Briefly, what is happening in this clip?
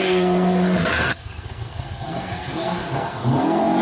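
Rally cars at full throttle on gravel.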